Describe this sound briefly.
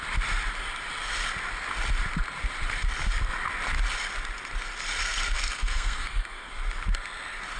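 Skis on snow heard through a helmet-mounted GoPro.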